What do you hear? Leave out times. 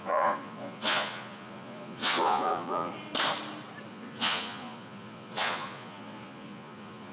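Miniature dachshund puppy barking.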